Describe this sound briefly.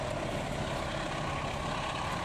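Passenger train coaches rolling past close by, steel wheels running loudly on the rails.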